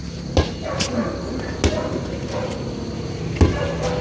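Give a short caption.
Air volleyball being struck by hands in a rally.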